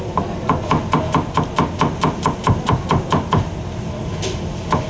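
Chef's knife rapidly chopping onion on a cutting board: rapid, even strokes at about six a second, pausing for about a second near the end before starting again.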